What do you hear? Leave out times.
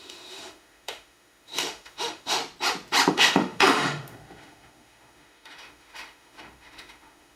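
Repeated rasping, rubbing strokes as a thermal expansion tank is turned by hand onto a Teflon-taped threaded pipe fitting.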